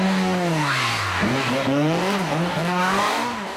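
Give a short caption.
Ford Escort Mk2 rally car driven hard past: its engine revs fall and climb again several times through braking and gear changes, with a hiss of tyres now and then.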